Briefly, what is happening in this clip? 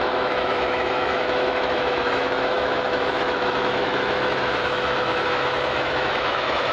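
Massey Ferguson 260 tractor's three-cylinder diesel engine running steadily under load as it pulls a heavily loaded trailer, with a constant whine over the engine noise.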